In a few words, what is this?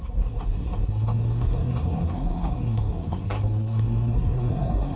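turn signal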